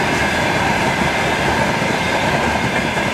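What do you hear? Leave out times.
Freight train of open wagons and tank cars rolling past close by.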